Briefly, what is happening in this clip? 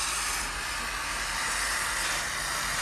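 Steam locomotive venting steam: a steady loud hiss over a low constant hum and rumble.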